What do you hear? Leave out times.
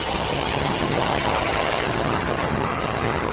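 F-35B jet, its F135 turbofan and lift fan, running at high power on a carrier flight deck in short-takeoff/vertical-landing mode with the lift fan doors open: loud, steady jet noise.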